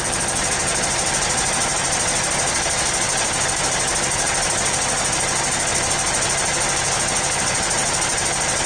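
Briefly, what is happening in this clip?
An engine idling steadily, with a constant high-pitched hiss over it.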